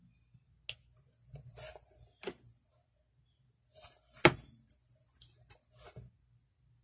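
Hard plastic casing of a handheld Vingcard service terminal handled and pressed in the hands: a string of scattered clicks and short scraping rustles, the sharpest click about four and a half seconds in.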